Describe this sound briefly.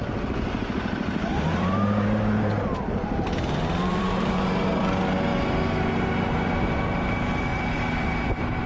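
Small gasoline engine of a PermaGreen Triumph ride-on spreader running steadily.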